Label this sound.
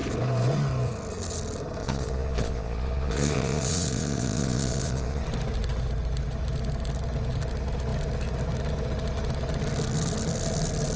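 motorcycle engine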